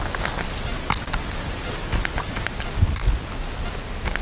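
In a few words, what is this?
clicks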